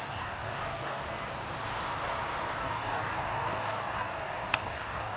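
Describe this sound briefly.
Steady outdoor background noise without a clear pitch.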